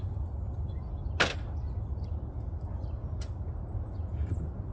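Plastic air filter housing cover on a Freightliner Cascadia being pushed back into place by hand: a few sharp clicks and knocks, the clearest about a second in and another about two seconds later, over a steady low rumble.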